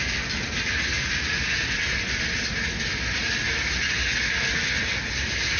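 Steady hiss of sea water washing against the harbour quay and breakwater, with a low rumble underneath.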